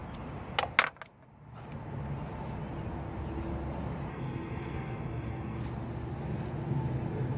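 A few quick metallic clicks from a socket ratchet and extension on a spark plug in the engine bay, followed by a steady low background hum.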